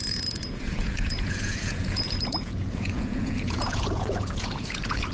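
A hooked panfish splashing and thrashing at the water's surface beside a small jon boat as it is reeled in on an ultralight spinning reel, with scattered light clicks from the reel and line.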